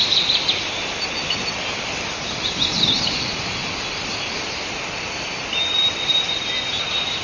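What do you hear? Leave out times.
Birds singing outdoors.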